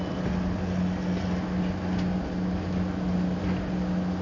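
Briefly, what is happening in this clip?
Tractor engine running steadily under load in high gear, pulling on ropes to right a toppled shed; an even hum that neither revs up nor drops.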